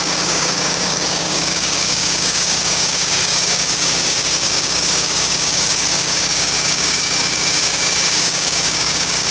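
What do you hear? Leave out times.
Cabin noise inside a Noorduyn Norseman on approach: the radial engine drones steadily under loud rushing airflow.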